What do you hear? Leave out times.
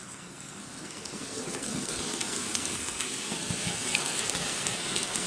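Model railway goods train running past close by: its wagon wheels give a hissing rattle with a quick run of clicks over the track.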